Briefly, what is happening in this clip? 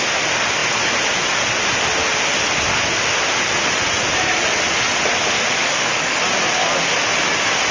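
Hailstorm.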